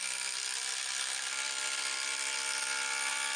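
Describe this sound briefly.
A 24-volt brushless cordless impact driver running flat out on high and hammering a long screw into wood, its pitch slowly sagging.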